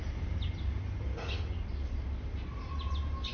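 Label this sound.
chirps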